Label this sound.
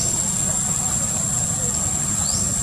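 insects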